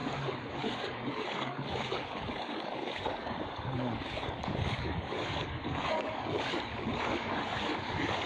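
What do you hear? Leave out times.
Footsteps wading through floodwater.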